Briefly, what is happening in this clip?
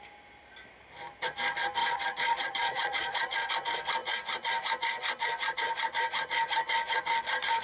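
Hacksaw cutting through the metal head of a kitchen axe-hammer held in a vise.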